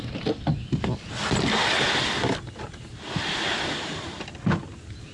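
Latch clicks and knocks as a truck camper's outside storage compartment door is opened, then a bang and two stretches of sliding noise as a slide-out storage tray is pulled out, with a sharp knock near the end.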